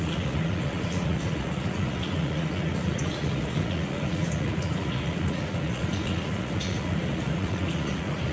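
Steady low electrical hum from the heated flask apparatus, with faint trickling water and scattered light ticks, the kind of sound a heating mantle and a water-cooled condenser make while running.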